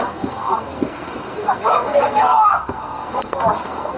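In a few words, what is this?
referee whistle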